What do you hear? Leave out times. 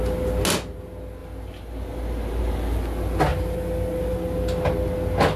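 Steady low rumble and hum of a Long Island Rail Road M7 railcar heard inside its restroom, broken by several sharp knocks and clicks as the toilet lid is raised.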